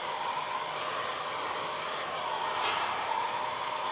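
Handheld hair dryer running steadily, blowing warm air over freshly sprayed lacquer on a copper sink to dry it; the whoosh swells and fades a little as it is swept back and forth.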